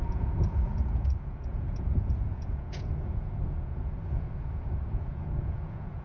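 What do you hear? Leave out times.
Steady road and engine noise of a car at freeway speed, heard inside the cabin as a continuous low rumble.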